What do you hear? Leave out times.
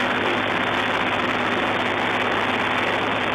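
Zetor 3511 tractor's three-cylinder diesel engine running steadily and loud, close up, as the tractor drives along.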